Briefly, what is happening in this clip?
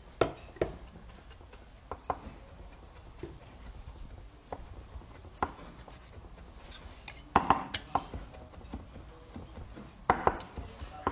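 Kitchen knife knocking on a cutting board as grilled chicken breast is sliced.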